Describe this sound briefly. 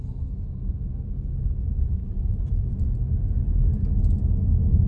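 Low road and tyre rumble inside the cabin of a 2023 Tesla Model S Long Range, growing louder as the car picks up speed from a crawl.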